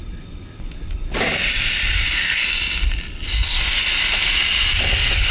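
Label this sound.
frying steak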